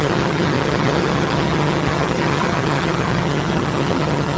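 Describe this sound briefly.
Shallow, rocky trout stream running over stones, a steady wash of moving water.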